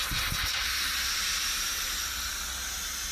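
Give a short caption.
Steady hiss of nitrogen escaping under about 400 psi test pressure from a pinhole leak in a corroded copper refrigerant suction line.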